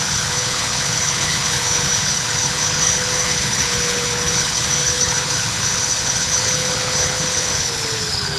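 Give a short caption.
An electric motor running with a steady whine over a hiss of air.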